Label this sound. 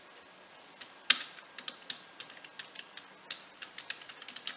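keyboard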